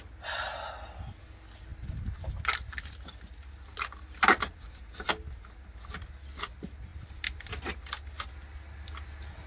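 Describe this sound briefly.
Scattered small metallic clicks and clinks of parts and tools being worked by hand in a cramped engine bay.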